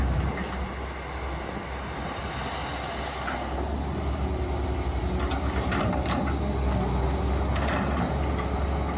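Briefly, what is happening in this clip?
Heavy diesel construction machinery running with a deep, steady rumble.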